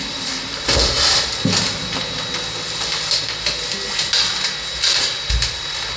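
A handful of light knocks and clicks spread through, the heaviest thumps about a second in, with a faint steady high-pitched tone underneath.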